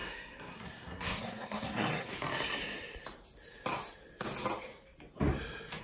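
Kittens playing on a wooden parquet floor: light scuffling with a few sharp knocks in the second half.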